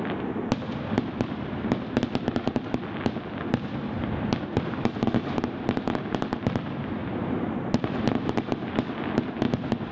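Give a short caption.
Aerial firework shells bursting in a continuous barrage.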